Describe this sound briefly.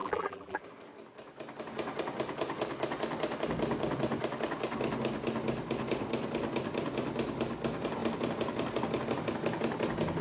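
Butterfly treadle sewing machine stitching fabric: a rapid, even clatter of the needle mechanism driven by the foot pedal.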